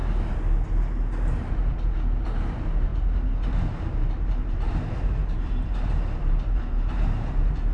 equipment used: M-Audio MicroTrack II
Pile driver's constant thundering rhythm at construction site at Boul. De Maisonneuve & Rue Metcalfe